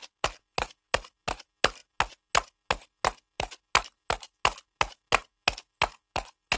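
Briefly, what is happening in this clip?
A horse's hooves trotting on concrete.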